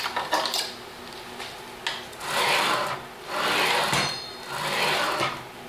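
Mastercraft 10-inch compound sliding mitre saw head sliding back and forth on its rails with the slide lock undone: a few light clicks, then three rubbing strokes of about a second each.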